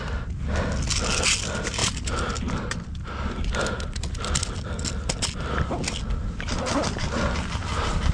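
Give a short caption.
A player's heavy breathing close to the microphone, over the rustle and crunch of dry leaf litter and gear as he moves, with scattered sharp clicks.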